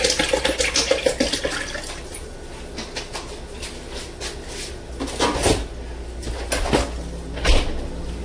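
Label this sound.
kitchen handling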